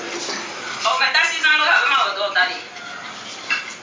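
Wooden pestle grinding tomatoes, onion and pepper in an earthenware bowl, with scraping and light knocks. About a second in, the mother's voice calls from inside the house for nearly two seconds, without clear words.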